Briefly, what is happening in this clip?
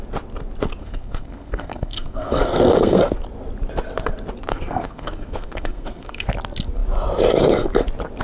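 Close-up eating sounds of a mukbang meal of seolleongtang with rice and side dishes: steady chewing with many small crunches and clicks, right at a clip-on microphone.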